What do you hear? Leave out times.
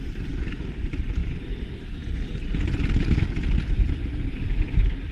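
Mountain bike descending fast on a hardpacked dirt trail: steady wind rumble on the camera's microphone under the hiss of knobby tyres rolling over dirt and loose grit.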